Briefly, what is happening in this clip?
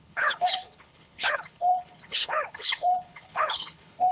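Caged birds calling.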